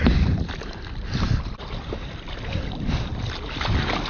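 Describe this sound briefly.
Seawater around a surfboard.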